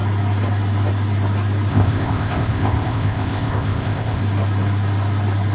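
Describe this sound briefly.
Hoover Dynamic washing machine in its wash phase, the drum turning a wet load of clothes in water. A steady low hum over even noise, with no clear thuds.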